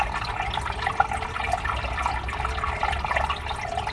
Lihuania, Kirkliai, streamlet
small brooklet and lumbermen in the distance
Lithuania, December 2011